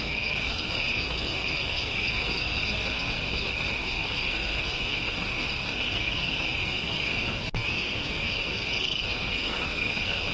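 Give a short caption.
Night chorus of crickets and other insects: a steady high trill with a fast, evenly pulsing chirp above it, and a few faint ticks.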